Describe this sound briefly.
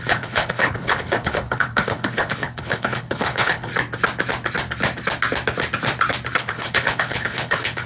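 A deck of tarot cards being shuffled by hand.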